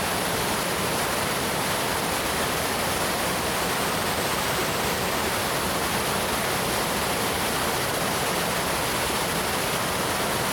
茅埔坑溪, 茅埔坑溼地公園 Puli Township - sound of water streams
sound of water streams
Zoom H2n MS+XY